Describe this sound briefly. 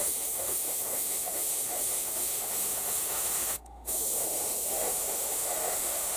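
Airbrush spraying acrylic paint in light mist coats: a steady hiss of air that starts and stops as the trigger is worked.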